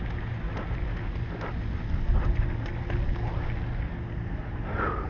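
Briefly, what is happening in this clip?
Wind rumbling on an action camera's microphone.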